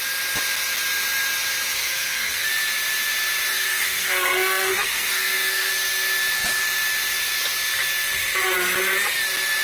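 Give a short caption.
A Bosch drill press running steadily with a high whine while boring dowel holes into a clamped wooden block.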